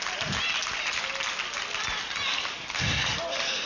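Church congregation clapping their hands, a steady spatter of claps with a few voices calling out faintly, and a short louder voice sound about three seconds in.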